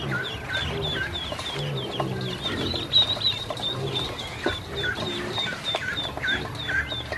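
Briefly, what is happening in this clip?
A brood of ducklings peeping without pause, many short, high, downward-falling chirps overlapping one another.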